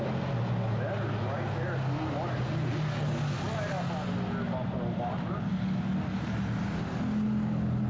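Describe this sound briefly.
A pack of Hobby Stock race cars' engines running hard around a short oval track. The engine pitch keeps rising and falling as the cars accelerate down the straights and back off into the turns.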